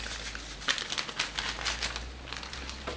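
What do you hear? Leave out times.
Plastic sugar bag crinkling in the hand, a run of irregular crackles, as the last of the sugar is shaken out into the pot and the bag is put down.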